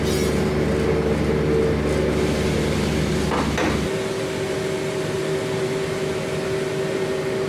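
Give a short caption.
Gas-fired forge running steadily with a hum.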